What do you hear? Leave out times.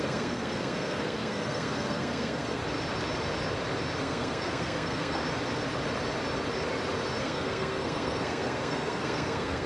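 Steady, unchanging engine drone with a rushing noise behind it.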